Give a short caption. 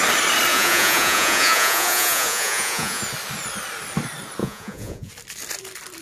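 Electric drill boring into a masonry wall in two long runs.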